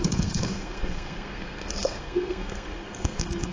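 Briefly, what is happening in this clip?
Typing on a computer keyboard.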